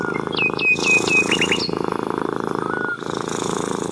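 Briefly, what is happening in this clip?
Domestic cat purring steadily in long cycles.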